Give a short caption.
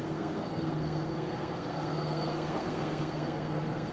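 Boat engines running with a steady, wavering hum and a thin high whine.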